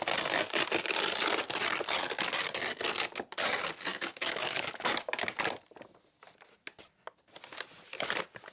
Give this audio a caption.
Sound effects > Objects / House appliances
A recording of paper packaging being ripped by hands. Recorded using Zoom F3. Rode NTG4. Dual Mono.